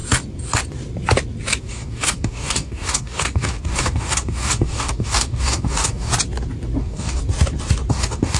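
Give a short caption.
Kinetic sand crunching as a round metal tube cutter is pushed into moulded sand shapes again and again.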